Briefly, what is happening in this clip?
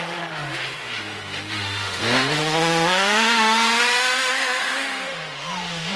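Renault Clio rally car at full throttle, its engine revving up and down through gear changes.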